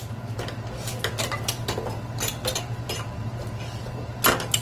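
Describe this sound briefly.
Lobster shell being cracked and picked apart with a metal cracker and by hand.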